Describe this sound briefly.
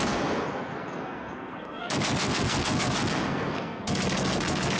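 M2 Browning .50-caliber heavy machine gun firing in bursts.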